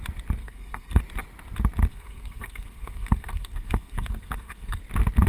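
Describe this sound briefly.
Mountain bike running fast downhill on a dirt track: wind rumbling on the microphone, tyres on loose gravel, and the bike rattling over bumps in uneven surges.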